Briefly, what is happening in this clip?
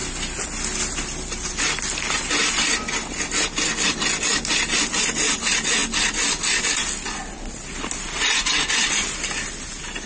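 Hand bow saw cutting through an oak branch.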